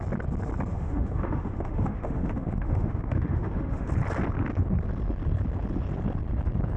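Wind buffeting the microphone and road noise from a car driving along a paved road: a loud, steady low rumble.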